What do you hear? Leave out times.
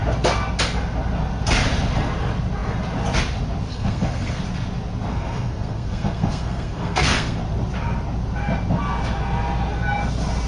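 Inside a moving electric train on the JR Minobu Line: the steady low rumble of the running train, with a few irregular sharp knocks and clatters.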